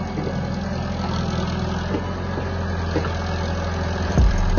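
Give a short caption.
Kato hydraulic excavator's diesel engine running steadily while it digs.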